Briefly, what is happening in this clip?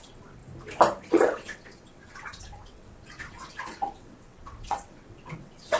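Water sloshing and splashing in a filled bathtub as a person moves about in it, in irregular splashes with short lulls between.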